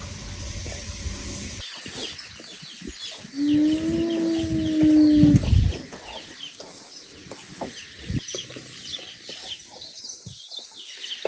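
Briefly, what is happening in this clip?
Chickens calling.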